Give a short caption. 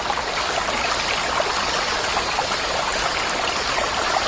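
A small, shallow stream running and trickling over rocks and pebbles: a steady babbling of rolling water. Recorded at close range with a ZOOM H6 through its XYH-6 X/Y microphone.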